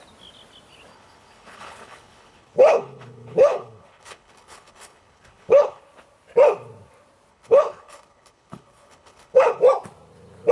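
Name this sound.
dog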